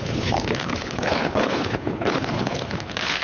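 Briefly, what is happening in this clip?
Aerial fireworks going off continuously: a dense run of bangs and crackling.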